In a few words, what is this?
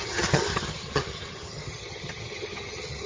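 lava quench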